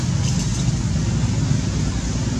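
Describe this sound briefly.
A steady low motor hum.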